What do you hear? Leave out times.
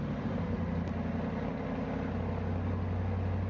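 2022 Audi SQ7's 4.0 TFSI twin-turbo V8 on its stock exhaust, idling steadily.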